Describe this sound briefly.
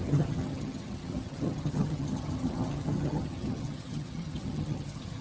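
Thunderstorm: rain falling.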